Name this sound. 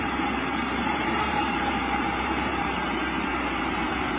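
heavy machinery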